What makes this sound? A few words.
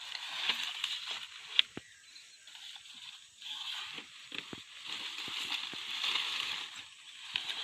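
dry leaves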